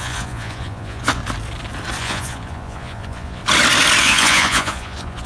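Toy RC monster truck's electric motor whirring for about a second as its tyres spin in the snow, stuck on ice. A single sharp click comes earlier, over a steady low hum.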